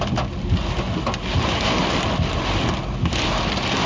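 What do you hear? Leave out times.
Heavy storm rain pelting the roof and windshield of a car, heard from inside the cabin: a dense patter of drops over a low rumble.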